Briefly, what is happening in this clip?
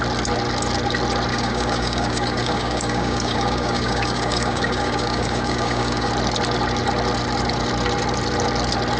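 Aquarium filter running: a faint, steady hum with water pouring and trickling, and scattered small clicks.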